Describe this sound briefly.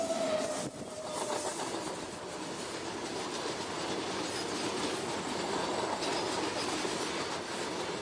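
A WAG9 electric locomotive passes close with a long container freight train.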